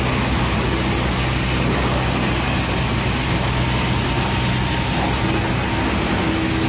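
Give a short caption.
Steady machine hum with a hiss of spray in a car-wash bay.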